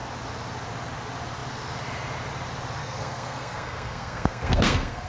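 A golf iron swung through the ball off artificial turf: a sharp click, then a short loud whoosh about four seconds in, over a steady low background rumble.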